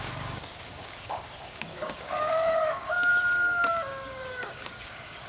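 A rooster crowing once, a stepped cock-a-doodle-doo lasting about three seconds and starting about one and a half seconds in.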